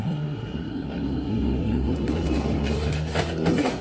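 Tow truck's engine running steadily, with a few short knocks of metal about three seconds in.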